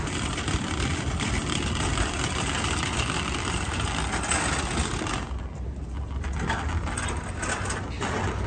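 Metal shopping cart rolling and rattling as it is pushed over pavement. The steady clatter drops off about halfway through, leaving scattered rattles and clicks.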